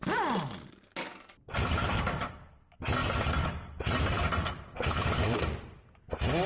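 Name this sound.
impact wrench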